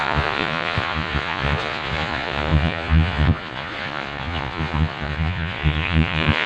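Wind rushing and buffeting the microphone in irregular low thumps, over a steady wash of sea water.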